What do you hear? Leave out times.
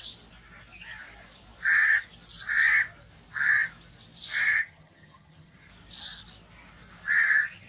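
Crow cawing: short, harsh caws in bunches of two to five.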